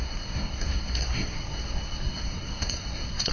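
Scattered clicks from a computer mouse and keyboard, a few single clicks with pauses between and a quick pair near the end.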